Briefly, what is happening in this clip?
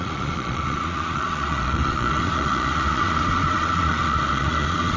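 Chinese diesel heater running, its combustion exhaust giving a steady low rumble at the outlet.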